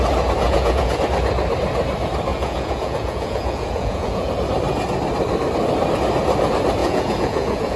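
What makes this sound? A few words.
train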